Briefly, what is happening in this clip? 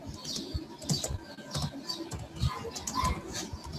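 Keystrokes on a computer keyboard: a scattered run of irregular clicks as a couple of words are typed.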